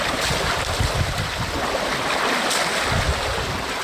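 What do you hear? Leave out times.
Water sloshing and splashing as a herd of African elephants wade and drink, with a few sharper splashes. Wind buffets the microphone.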